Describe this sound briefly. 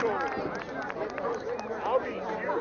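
Spectators on the sideline talking over one another in casual chatter.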